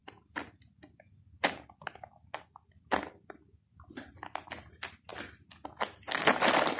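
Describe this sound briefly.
Plastic shopping bag crinkling and rustling in short, irregular bursts as a kitten paws at it, climbs on it and burrows into it.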